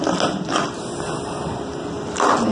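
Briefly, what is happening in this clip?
Metal slotted serving spoon cutting into a baked rice casserole, scraping and clicking against the glass baking dish in scattered short strokes.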